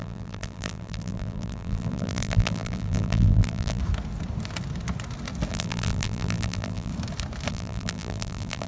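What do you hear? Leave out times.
Burning avocado tree branches and leaves crackling in a barrel grill's firebox: a fast, irregular run of sharp pops and snaps, with some low rumbles now and then.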